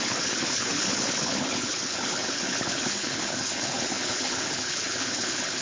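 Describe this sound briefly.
Homemade steam engine running flat out on live steam from a homemade boiler: the engine's fast, even running over a steady hiss of steam.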